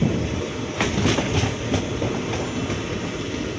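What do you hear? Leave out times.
Indian Railways intercity passenger train running, heard from on board.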